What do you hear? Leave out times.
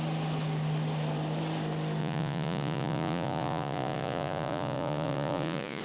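Dodge Ram diesel pickup engines held at high revs while pulling a weighted sled, a steady drone. In the first pull the pitch sags slowly as the truck bogs under the sled.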